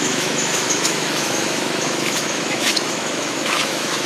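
Outdoor ambience of insects trilling in broken high phrases over a steady low rumble, with a few short high chirps about halfway through.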